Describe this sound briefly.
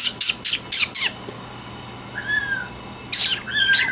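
Maine Coon kittens mewing.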